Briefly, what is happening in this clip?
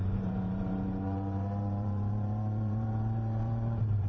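Race car's engine heard from inside the cabin under way on track. It wavers and steps in pitch a few times early on.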